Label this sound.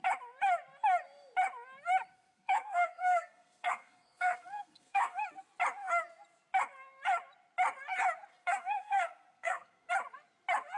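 dog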